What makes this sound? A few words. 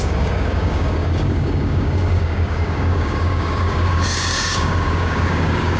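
locomotive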